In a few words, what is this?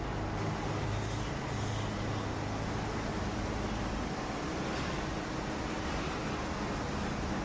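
welding arc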